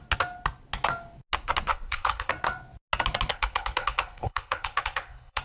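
Typing on a computer keyboard: quick runs of key clicks separated by short pauses.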